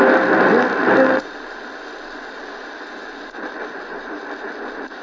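Prunus J-15 portable radio's speaker playing a medium-wave AM station, which cuts off suddenly about one and a half seconds in as the dial is tuned off it. After that there is only steady static hiss between stations.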